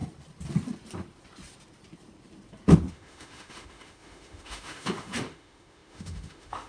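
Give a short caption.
Knocks and clatter of steel trampoline frame tubes being handled during assembly.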